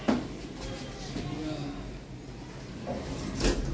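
Mitsubishi elevator's sliding car doors at work: a sharp clunk just after the start, then quieter door and car noise, growing louder near the end.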